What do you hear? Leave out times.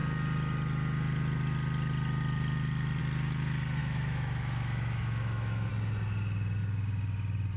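Agria 9600 tracked remote-controlled slope mower's petrol engine running steadily.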